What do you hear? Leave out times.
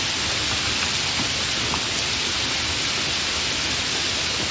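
Hard rain falling steadily: a dense, even hiss of drops with a few sharper drop hits now and then.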